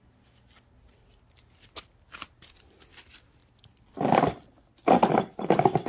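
Close handling noise: a few faint clicks, then loud rustling and scraping. It comes once briefly about four seconds in and again in a longer stretch near the end.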